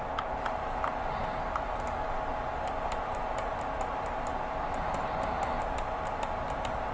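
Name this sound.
mouse clicks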